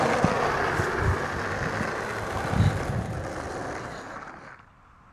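Skateboard wheels rolling on concrete with a few knocks from the board, fading out to near silence about four and a half seconds in.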